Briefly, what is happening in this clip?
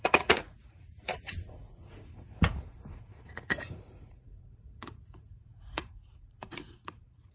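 Wooden toy train track pieces knocking and clattering together as they are handled.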